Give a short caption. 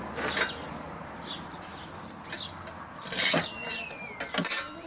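Metal tools clinking and scraping on steel plate as lines are scribed with a steel scriber along a metal straightedge, in many short irregular clicks. Birds chirp throughout.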